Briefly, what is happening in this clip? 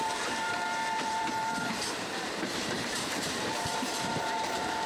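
Diesel locomotive horn sounding in a series of blasts.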